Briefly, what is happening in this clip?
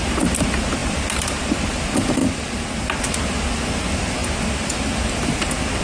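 Plastic wire connectors and wiring being handled and pushed together in a ride-on electric toy car's battery compartment: scattered small clicks and taps.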